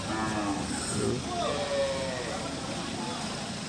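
Cattle mooing: a drawn-out call that falls slightly in pitch, with voices in the background.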